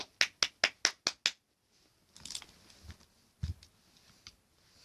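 A quick, even run of sharp clicks, about five a second, stopping about one and a half seconds in. Soft scattered handling noises follow, with a couple of low thumps.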